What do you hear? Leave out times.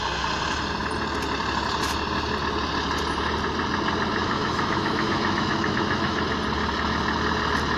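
FAP 1620 log truck's diesel engine running as the loaded truck drives slowly toward the listener, growing steadily louder.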